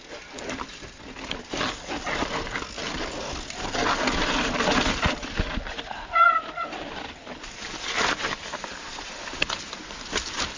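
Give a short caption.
Mountain bike ridden over rough, rocky trail: a constant rattle of the frame and chain, with tyres knocking over stones.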